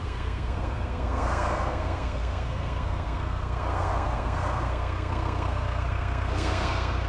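Ford Mustang idling through an aftermarket exhaust with carbon tips: a steady deep rumble, with a few brief rushing swells over it.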